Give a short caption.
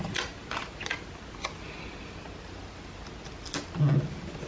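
Hands handling paper stickers and pressing them onto a planner's textured cover: scattered light clicks, taps and paper rustles.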